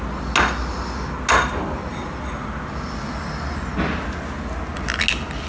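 Eggs being cracked on the rim of a ceramic bowl: two sharp taps a second apart, then a quick cluster of small clicks near the end.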